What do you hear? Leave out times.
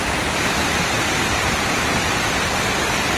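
A large waterfall pouring down a granite cliff, a steady loud rush of falling water.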